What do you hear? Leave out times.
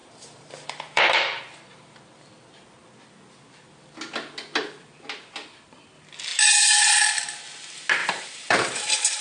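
Popcorn kernels poured into a stainless steel saucepan of hot oil.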